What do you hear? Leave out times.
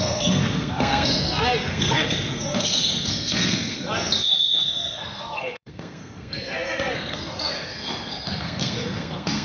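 Live basketball game in a gym: a basketball bouncing on the hardwood court amid players' and spectators' shouts and chatter, echoing in the large hall.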